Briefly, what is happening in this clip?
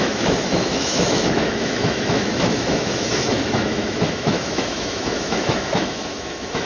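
A Keisei electric commuter train pulling out and accelerating.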